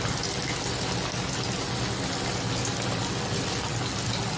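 Raw-mince kebab patties deep-frying in hot oil in a kadai: a steady sizzle with scattered small crackles. The oil is still bubbling around the first side; the patties are turned once this bubbling dies down.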